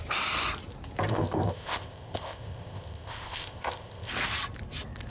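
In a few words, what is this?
leaves rustling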